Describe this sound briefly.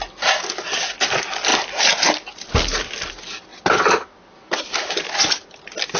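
Clear plastic packaging crinkling and rustling as the preheater and its bagged board holder are unpacked from foam, with a few sharp clacks of hard parts set down or knocked on the bench.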